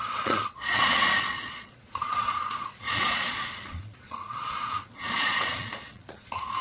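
A man breathing quietly through the nose, in and out, about one breath every two seconds.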